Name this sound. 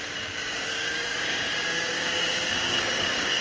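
motorcycle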